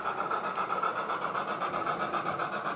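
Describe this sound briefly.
Gauge 1 model of a DB class 80 steam tank locomotive running at full speed with its coaches: a steady running sound with a fast, even pulsing.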